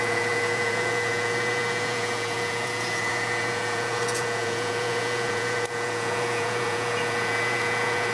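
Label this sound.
hum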